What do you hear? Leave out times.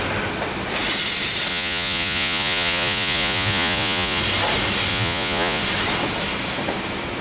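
A man blowing up an inflatable pony toy by mouth: long hisses of breath pushed through its valve, about five blows.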